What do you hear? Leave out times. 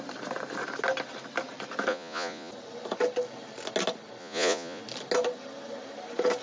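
Hand-crafting handling sounds: many irregular sharp clicks and light taps from working a hot glue gun and gluing fabric and jute braid onto a cardboard box.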